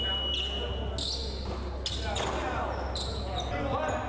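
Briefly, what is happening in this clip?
Basketball game sound in a large gym: a ball bouncing on the hardwood floor amid players' voices.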